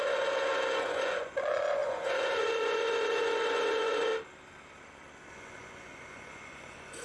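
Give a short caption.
Skew chisel cutting a thin spindle of wood spinning on a lathe: a hissing cut with a steady whining tone over it, from a noise and vibration in the thin workpiece that the turner could not get out.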